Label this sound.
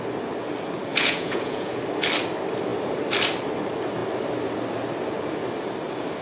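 deep frying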